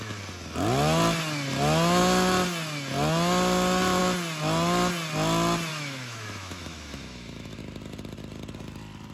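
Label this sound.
brush cutter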